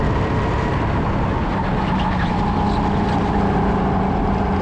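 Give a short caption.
Go-kart's motor running under way at lap speed, heard from the driver's helmet, its pitch drifting slowly up and down through corners and straights over a steady rush of noise.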